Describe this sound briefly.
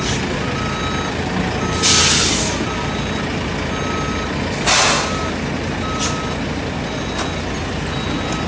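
Rough-terrain forklift's diesel engine running.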